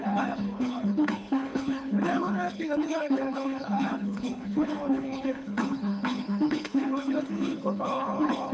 Yusef Ugutu plays the netiti at Kisumu Airport. Kenya, Kisumu, netiti, Ugutu, Siaya, Africa, Kenya
Kisumu, Kenya